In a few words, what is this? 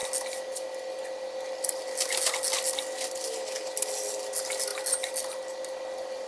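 ratchet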